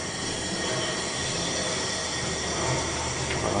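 Triple-expansion steam pumping engine turning over slowly on compressed air, giving a steady hiss and running noise with no clear beat.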